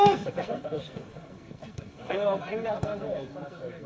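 Men shouting calls during a football match: a loud, close shout right at the start and another burst of calling about two seconds in, each with a short dull thud under it.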